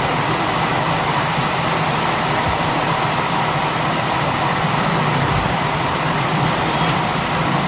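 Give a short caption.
Steady, unchanging background rumble with hiss, with a few faint light clicks.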